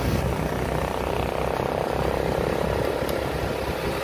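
Motorbike riding noise heard on a handheld phone: steady wind rumble on the microphone mixed with the motorbike running.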